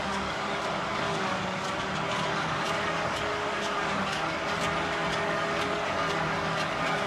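Claas Jaguar forage harvester chopping grass silage, its engine and chopping cylinder running steadily under load, with a tractor running alongside.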